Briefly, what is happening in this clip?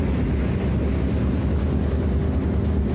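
Boat engine running steadily under way, a constant low drone, over the rush of the churning wake and spray against the hull.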